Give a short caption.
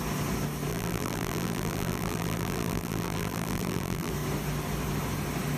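Laser cutter running a cut: a steady low hum over a constant rush of air from the machine.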